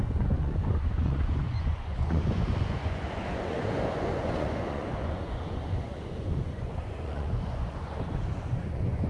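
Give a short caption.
Small ocean waves breaking and washing up a sandy beach close by.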